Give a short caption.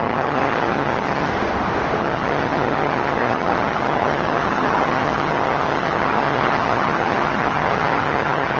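Steady road traffic noise, an even rush of passing vehicles with no single event standing out.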